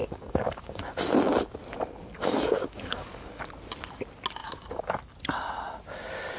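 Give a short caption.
A person slurping ramyeon noodles in spicy tteokbokki sauce and chewing.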